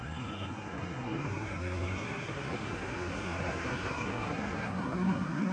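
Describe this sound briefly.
Steady background din, an even rumble and hiss.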